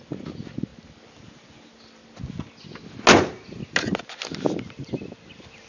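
A box Chevrolet Caprice's car door slammed shut once, a sharp bang about three seconds in, with lighter knocks and handling sounds around it.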